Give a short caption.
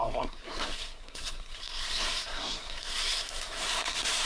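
Several people walking through deep dry leaf litter: a steady crackling rustle of crunching leaves.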